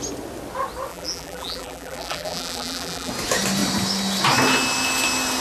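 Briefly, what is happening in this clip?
Cordless drill-driver driving screws to fit angle brackets.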